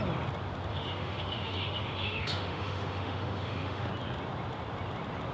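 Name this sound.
disc golf basket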